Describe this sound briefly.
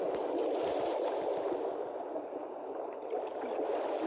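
Sea water splashing and gurgling around a motorboat's hull.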